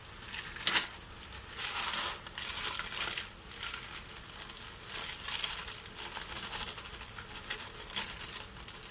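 Thin plastic bag crinkling as dry pearl barley is shaken out of it into a frying pan, with a few sharp crackles about half a second in and again near the end.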